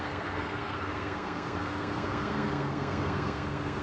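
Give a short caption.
McDonnell Douglas MD-11F freighter taxiing on its three jet engines: a steady jet whine over a rumble.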